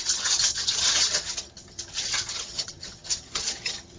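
Cardboard trading cards being slid and flipped one behind another in a hand-held stack, a run of quick papery swishes and flicks, busiest in the first couple of seconds.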